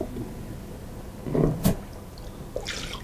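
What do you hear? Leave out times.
Steel CBR moulds lifted out of a water soaking tank.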